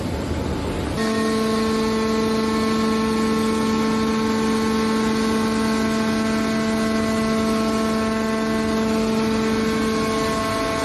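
Hydraulic scrap-metal baler running as its press lid closes on scrap steel wire. The electric-motor hydraulic power unit gives a rumbling mechanical noise at first. About a second in, a steady pitched hum with overtones sets in and holds almost unchanged until near the end.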